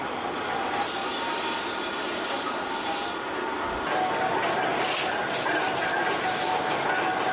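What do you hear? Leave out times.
Workshop machinery running steadily with a metallic squeal and a few sharp metal clinks.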